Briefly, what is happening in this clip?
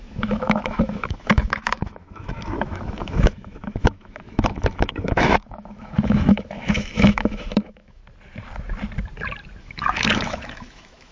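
Water sloshing and gurgling with bubbles and irregular sharp knocks and clicks, heard close through an underwater microphone as a spearfisher moves in shallow water.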